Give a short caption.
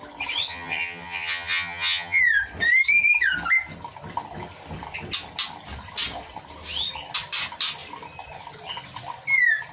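White-rumped shama calling.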